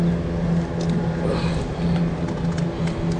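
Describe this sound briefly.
An engine hums steadily at an even pitch, with a few light clicks over it.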